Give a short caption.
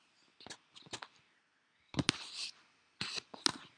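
Typing on a computer keyboard: a quick run of key clicks.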